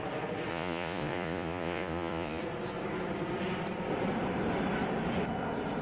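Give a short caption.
Twin-engine jet airliner climbing out and passing overhead.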